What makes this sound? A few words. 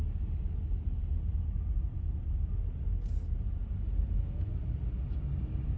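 car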